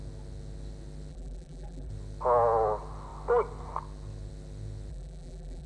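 Steady electrical hum of a radio audio feed, broken about two seconds in by a short, distorted, wavering radio call from the Red Arrows pilots, then two brief clipped calls a second later.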